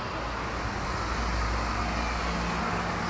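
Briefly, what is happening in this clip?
Road traffic.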